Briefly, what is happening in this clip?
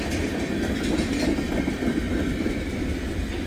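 Freight train cars rolling past on the nearest track, a steady heavy rumble that grows louder. Sharp clicks from the wheels stand out a few times.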